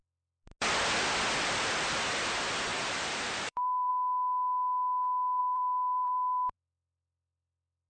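Television static hiss for about three seconds, cut off by a steady test-pattern tone: one pure, high beep held for about three seconds with three faint ticks in it, which then stops suddenly.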